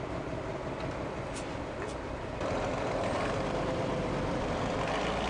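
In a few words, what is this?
truck engine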